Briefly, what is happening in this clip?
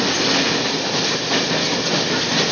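FS E652 'Tigre' electric locomotive running through at speed with a long freight train of covered wagons, the wheels rumbling over the rails.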